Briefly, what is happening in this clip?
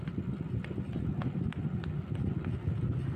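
Wind buffeting the microphone and tyre rumble on rough asphalt while riding a BMX bike down a road, with a few scattered light clicks.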